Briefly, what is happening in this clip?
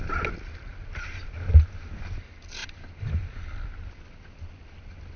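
Paddle strokes and water splashes around an inflatable packraft as it is brought to a stop.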